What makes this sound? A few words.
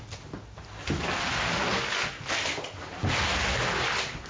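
squeegee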